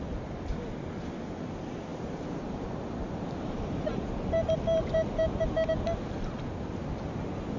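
Steady surf and wind on the microphone, and about halfway through, a Minelab Equinox metal detector gives a quick run of short, same-pitched beeps as its coil passes over a buried metal target.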